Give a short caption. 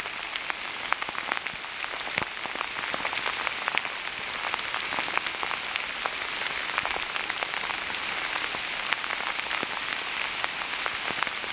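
Steady rain falling, a dense patter of drops with many ticking close to the microphone.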